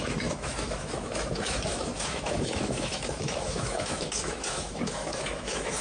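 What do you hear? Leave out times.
A litter of six-week-old Labrador puppies suckling at their mother's teats: a dense, continuous run of small smacks and clicks from several mouths at once.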